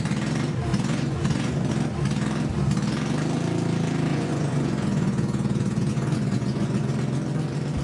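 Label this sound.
motorcycle engine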